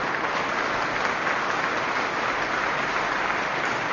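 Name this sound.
applause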